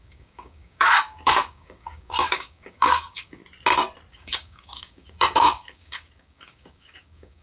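Close-miked chewing of a mouthful of fried instant noodles: a run of short, irregular wet mouth sounds over a few seconds that stops about two-thirds of the way through.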